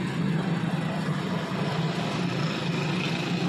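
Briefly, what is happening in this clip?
A motor running steadily with a low hum.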